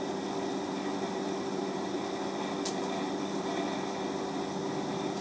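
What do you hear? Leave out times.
Steady hum of a machine motor running at constant speed in a blacksmith's workshop, with a few light clicks and taps now and then.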